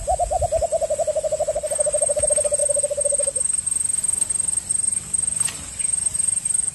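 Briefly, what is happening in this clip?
Rural outdoor ambience.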